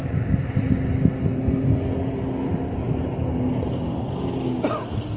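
Wind buffeting the microphone over the steady drone of a passing motorboat's engine, with a short rising squeak about four and a half seconds in.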